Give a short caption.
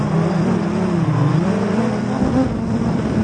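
3DR Solo quadcopter's propellers and motors buzzing in flight, heard up close from a camera taped to its frame.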